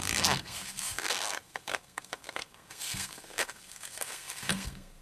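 Zipper of a black nylon zippered knife pouch being pulled open around the case in several short raspy drags, with knocks and rustling as the pouch is turned in the hands.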